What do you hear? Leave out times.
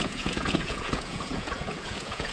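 Mountain bike riding down a rocky dirt trail: tyres rolling and knocking over rock and roots, with the bike rattling.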